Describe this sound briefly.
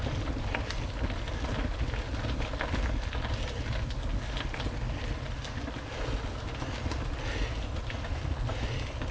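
Wind buffeting the microphone during a bike ride, a steady low rumble throughout.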